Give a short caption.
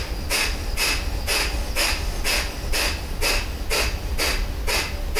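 Kapalabhati breathing.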